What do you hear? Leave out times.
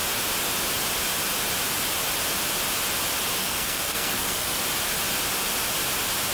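Steady, loud static-like hiss, with a faint low hum beneath it.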